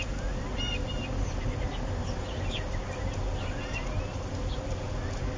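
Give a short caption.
A flock of small birds chirping and calling, many short high notes scattered throughout, over a steady low rumble and a faint steady hum.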